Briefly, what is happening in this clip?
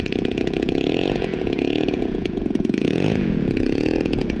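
DLE 85 twin-cylinder two-stroke gas engine of a large radio-controlled FW-190 model running at low taxi throttle, set rich, growing steadily louder as the plane comes close.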